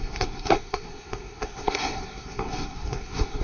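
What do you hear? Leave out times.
Plastic packaging being handled and pried at by hand: scattered light clicks and rustles.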